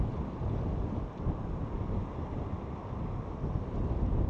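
Wind buffeting an action camera's microphone in a steady rumble, over the rush of a fast-flowing river.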